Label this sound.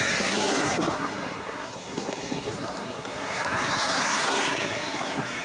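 traffic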